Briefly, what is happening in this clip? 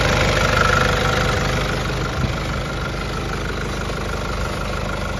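Nissan Patrol Y61's 3.0-litre diesel engine idling steadily, with a steady whine over the engine note.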